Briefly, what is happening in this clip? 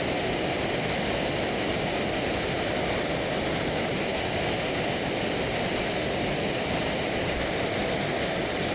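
Waterfall pouring steadily over a cliff: an even, unbroken rush of falling water.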